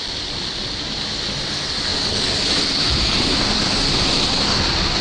Sound effects > Vehicles
tampere bus10
bus, transportation, vehicle